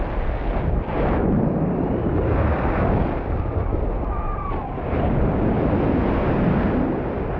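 Wind rushing over a high-altitude balloon payload's camera microphone as it falls under its parachute after the balloon burst: loud, steady wind noise, heaviest in the low end.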